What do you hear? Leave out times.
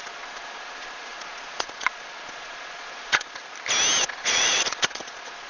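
Small metal clicks and clinks of guitar tuner hardware being handled and fitted to a headstock.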